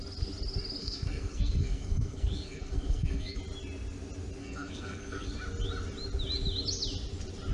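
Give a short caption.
Birds calling outdoors.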